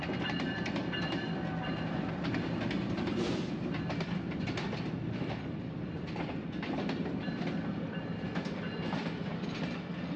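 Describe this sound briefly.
Passenger train pulling through the station: wheels clicking over rail joints with a steady high metallic ringing, growing louder.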